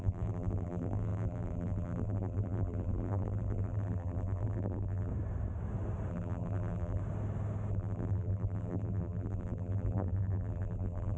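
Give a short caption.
Motorcycle engine running at a steady cruising speed, a constant low drone, with wind buffeting the microphone.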